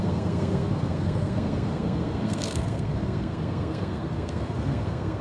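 Steady road traffic noise from passing vehicles, with one short crisp crunch about two and a half seconds in as a kerupuk cracker is bitten.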